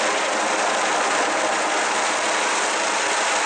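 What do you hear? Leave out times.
Eurocopter EC135 rescue helicopter flying low overhead on its arrival to land: the loud, steady whir of its main rotor and twin turbine engines, holding even throughout.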